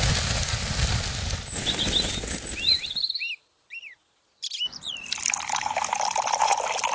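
Dry cement powder poured into a small tin can, a coarse rushing hiss for about three seconds, with birds chirping. After a short silence, water pours and trickles into the can for about three seconds.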